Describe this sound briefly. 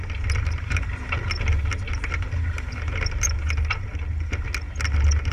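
Wind buffeting the camera's microphone and water rushing along the hull of a sailboat under sail, with many light clicking rattles.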